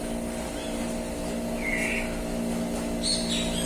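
A steady, machine-like background hum made of several even tones, with a short bird chirp about halfway through and a few higher chirps near the end.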